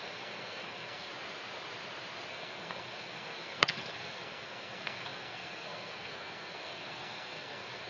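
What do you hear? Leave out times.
Soccer ball being kicked and landing in a large indoor turf hall: several sharp, echoing thumps.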